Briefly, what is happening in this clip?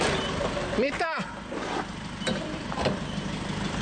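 A vehicle engine idles steadily at a fuel pump.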